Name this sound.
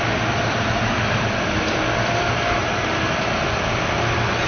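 cow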